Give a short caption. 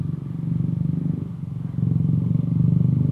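Honda ADV150 scooter's single-cylinder engine running under throttle while riding slowly.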